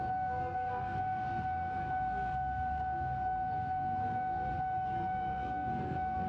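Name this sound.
level crossing signal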